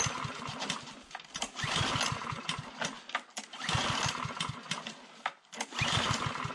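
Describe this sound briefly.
Pull-starting a Chinese Honda GXV-clone vertical-shaft mower engine by its recoil cord.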